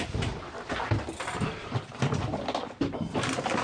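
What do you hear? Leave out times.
Fishing reel and tackle clicking and rattling in irregular sharp strikes while a hooked tope is being played on a bent rod.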